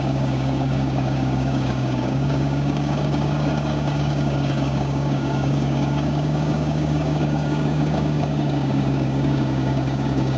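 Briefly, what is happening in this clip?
Toro Dingo compact utility loader's engine running steadily under load while its Harley power rake attachment churns through driveway gravel, with a gritty rattle of stones under the engine hum.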